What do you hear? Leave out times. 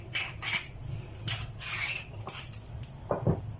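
Salt mill being twisted over a bowl of flour and sugar to add a little salt.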